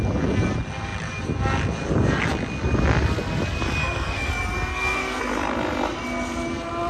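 Electric radio-controlled M7 helicopter in flight: the rotor blades chop as the loudness swells and dips with its manoeuvres. A high, thin whine from the motor and drive drifts slightly in pitch.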